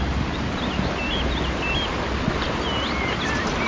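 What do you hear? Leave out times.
Shallow rocky stream running steadily over stones, with small birds chirping and trilling above the rush of water.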